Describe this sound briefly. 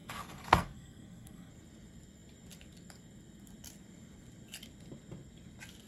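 A few light clicks and knocks.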